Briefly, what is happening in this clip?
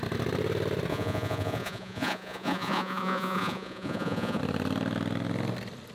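2022 Yamaha R7's 689 cc parallel-twin through a Leo Vince full exhaust system, accelerating hard and passing close by several times. The engine pitch climbs under throttle and drops as the bike goes past.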